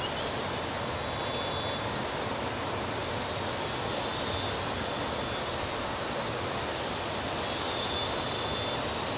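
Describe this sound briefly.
A machete chopping into the fibrous top of a palm stump.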